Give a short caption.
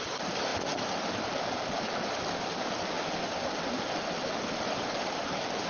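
A shallow stream running over rocks.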